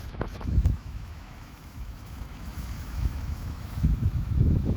Soundscapes > Urban
An electric bus passing the recorder in a roundabout. The sound of the bus tires can be heard in the recording along with the sound of rain. Recorded on a Samsung Galaxy A54 5G. The recording was made during a windy and rainy afternoon in Tampere.
rain, bus, passing